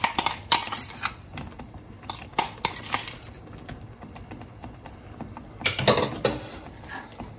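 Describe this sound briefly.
Metal spoon clinking and scraping against a bowl and frying pan while spooning ground egusi paste into a stew, in four short clusters of taps.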